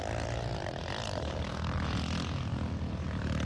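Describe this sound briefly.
Yamaha Raptor 700's single-cylinder four-stroke engine running under load as the quad is ridden, its revs rising and falling several times, with bursts of rushing noise over it and one sharp knock.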